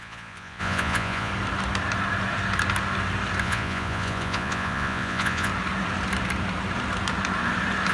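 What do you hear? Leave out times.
Model train piggyback flatcars rolling past on track, wheels clicking irregularly over rail joints over a steady rolling hum.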